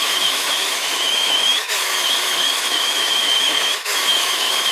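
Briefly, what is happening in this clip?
Greenworks 24-volt 10-inch cordless electric chainsaw running under load, its chain cutting through a dry log.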